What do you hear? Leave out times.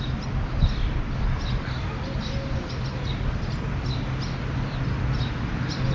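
Small birds chirping in many short, repeated calls over a steady low hum.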